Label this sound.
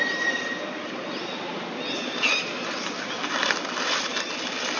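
leaves rustling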